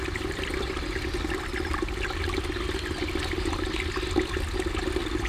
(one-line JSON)
{"title": "ratingen, scharzbachtal, feld, kleiner wasserlauf", "description": "kleiner wasserlauf, gluckernd, teils wieder im waldboden verschwindend, an weitem feld und waldrand, morgens\n- soundmap nrw\nproject: social ambiences/ listen to the people - in & outdoor nearfield recordings", "latitude": "51.28", "longitude": "6.89", "altitude": "97", "timezone": "GMT+1"}